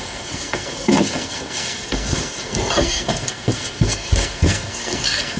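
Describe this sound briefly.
A brush dabbing and pressing fibreglass resin into a glass-fibre mat patch over a hole in a car's steel floor pan.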